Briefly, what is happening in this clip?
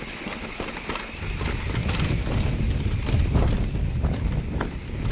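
Electric mountain bike ridden over a rocky singletrack: tyres rolling over loose stones, with frequent sharp knocks and rattles from the bike, and wind rumbling on the camera microphone.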